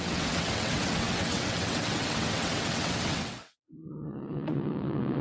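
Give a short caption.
Steady hissing noise in two stretches, each cut off abruptly, with short silences between them. The first stretch is an even hiss.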